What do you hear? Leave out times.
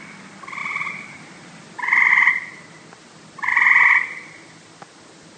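Two animals in a tree calling over and over.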